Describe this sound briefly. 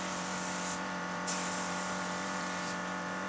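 Gravity-feed air spray gun spraying PU wood polish.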